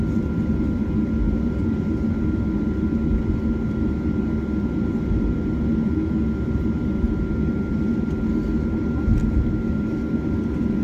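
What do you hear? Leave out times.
Cabin noise inside a Boeing 737-800 taxiing: its CFM56-7B jet engines are running at idle as a steady low drone, with a few thin steady whining tones above it.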